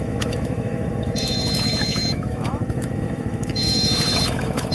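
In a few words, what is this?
fish shocker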